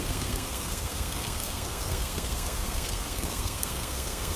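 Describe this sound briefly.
Steady rain falling.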